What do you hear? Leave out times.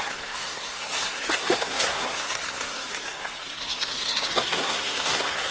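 Water sloshing and branches and leaves rustling and crackling as a jaguar drags a caiman carcass out of the river into dense brush, with short bird calls in the background.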